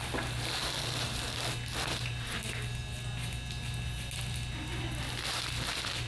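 A piglet crunching dry cereal off a hard floor, in a few faint short bursts, with a steady low hum underneath.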